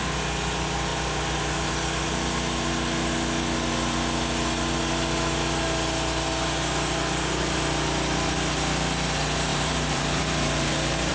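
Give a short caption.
Woodland Mills HM130 portable bandsaw mill's small gas engine idling, with a quick run of sharp clicks early on and a couple of single knocks.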